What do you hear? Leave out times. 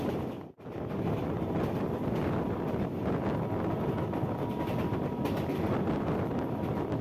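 Three-phase MEMU electric train running at speed, its rumble and rail noise heard through heavy wind buffeting the microphone from an open door or window.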